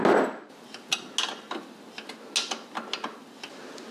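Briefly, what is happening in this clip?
Metal knocks and clinks of a chrome exhaust pipe being worked into a Triumph Tiger T100's cylinder head port and its clamp being handled.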